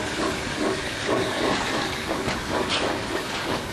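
Narrow-gauge steam locomotive working slowly while shunting wagons: a steady hiss of escaping steam with soft chuffs about three a second. A few sharp clicks of wagon wheels on the rails come in the second half.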